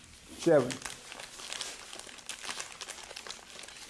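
Paper pages rustling and turning, a faint irregular crinkling for about three seconds, as a Bible passage is looked up.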